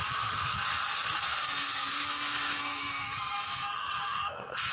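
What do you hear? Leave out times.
Electric motors and gears of a Huina radio-controlled toy excavator whirring as it digs and swings its arm.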